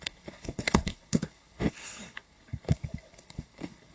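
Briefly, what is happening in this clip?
Computer keyboard typing.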